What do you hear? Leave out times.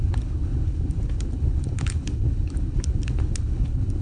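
Wood campfire crackling, with irregular sharp pops and snaps over a low steady rumble.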